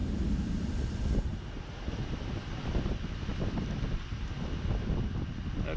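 Wind and rain of an approaching storm, with gusts buffeting the microphone.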